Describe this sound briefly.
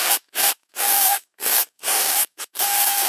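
Battery-powered chainsaw cutting a fallen tree, its motor whining only while the trigger is held and going silent in between.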